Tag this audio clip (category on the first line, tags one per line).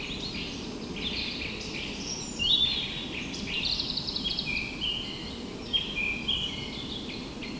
Soundscapes > Nature
Dendrophone
field-recording
phenological-recording
weather-data